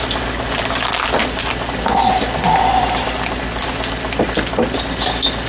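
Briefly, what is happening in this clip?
Light, irregular clinks and rattles of small metal hardware (bolts, washers and spacers) being picked up and handled by gloved hands on a table.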